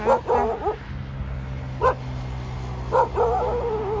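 A dog barking: a quick run of barks in the first second, a single bark about two seconds in, then a bark near the end that draws out into a wavering whine.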